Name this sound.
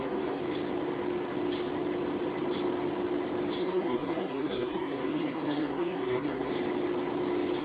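background hum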